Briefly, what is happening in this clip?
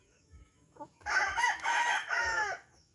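Heritage chickens feeding on shredded coconut spread on banana leaves.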